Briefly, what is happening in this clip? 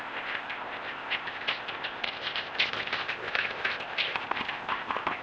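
Porcupine footsteps crunching in snow close to the microphone.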